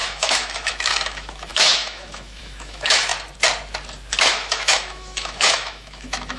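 A beating: a dozen or so sharp blows land at an uneven pace, about two a second, as a soldier strikes a prisoner.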